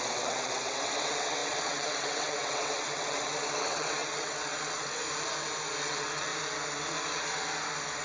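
Electric motors and propellers of a small quadcopter whirring steadily as it lifts off and hovers low.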